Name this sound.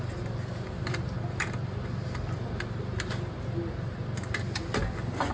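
hand tools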